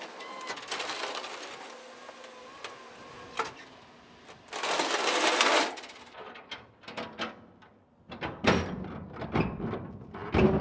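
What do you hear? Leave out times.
Steel shipping container's door locking bars and handles being worked open.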